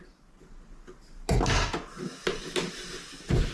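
A cardboard toy box being handled on a tabletop while its sealing tape is picked at: a loud thump and rustle about one and a half seconds in, then a few sharp taps and a heavier knock near the end.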